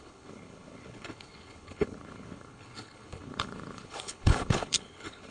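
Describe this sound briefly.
Persian cat purring faintly in slow cycles close to the microphone.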